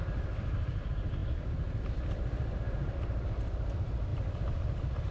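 Motorcycle running at a steady riding pace, heard as a continuous low rumble with no clear change in engine speed.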